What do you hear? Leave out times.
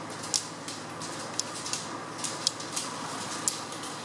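Carbide pole tips of a pack of roller skiers striking asphalt.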